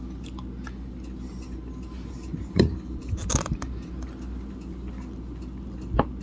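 A few light clicks and knocks over a faint steady hum: a metal spoon clinking in a plastic cottage cheese cup, the sharpest about two and a half seconds in and another near the end.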